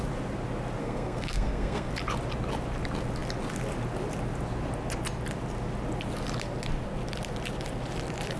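Crisp lettuce and perilla leaves crackling and clicking as a pork-belly ssam wrap is folded by hand, then bitten into near the end, over a steady low hum.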